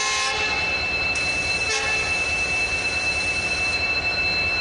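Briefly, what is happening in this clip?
Horn of an approaching WDP4D diesel locomotive sounding short blasts.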